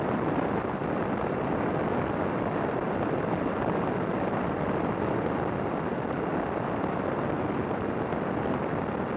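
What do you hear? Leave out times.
Steady rush of wind on the microphone of a camera riding on a moving motorcycle, mixed with the motorcycle's engine and road noise.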